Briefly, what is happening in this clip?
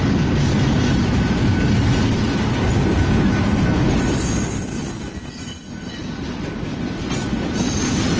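Double-stack intermodal freight train rolling past: a steady loud rumble of wheels on rail, with clicks as the wheels cross rail joints and a thin, steady squeal from the wheels.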